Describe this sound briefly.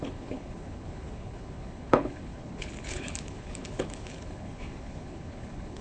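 Tabletop handling sounds.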